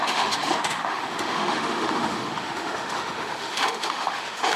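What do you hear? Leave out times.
Diesel pickup slowly reversing a twin-axle livestock trailer over a gravel yard: the engine running steadily and the tyres crunching on gravel.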